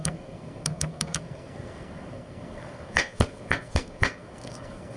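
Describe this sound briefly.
Typing on a stock Keychron Q1 aluminium mechanical keyboard with Tecsee Ice Candy linear switches and PBT keycaps. First come a few separate key presses.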